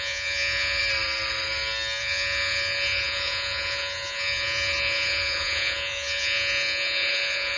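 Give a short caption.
Electric hair trimmer running with a steady buzz as it cuts short hair close to the scalp.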